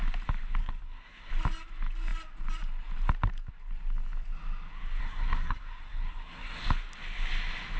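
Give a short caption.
Downhill mountain bike descending a dirt trail at speed, heard from a GoPro on the bike or rider: wind buffeting the microphone as a heavy rumble, a continuous hiss of tyres over dirt and loose rock, and many sharp knocks and clatters as the bike hits bumps.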